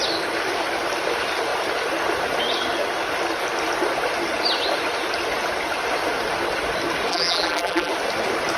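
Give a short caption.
Shallow rocky creek running: a steady sound of flowing water.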